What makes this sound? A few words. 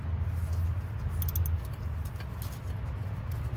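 ratchet wrench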